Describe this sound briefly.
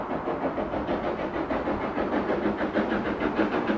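Steam locomotive working a train, its exhaust beats coming fast and evenly and growing steadily louder.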